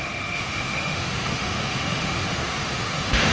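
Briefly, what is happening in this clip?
Jet engine of a jet-powered drag-racing semi truck.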